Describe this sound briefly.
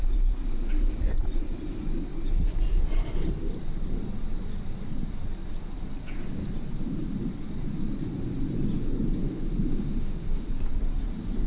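Outdoor ambience.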